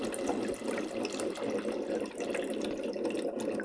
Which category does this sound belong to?
Soundscapes > Other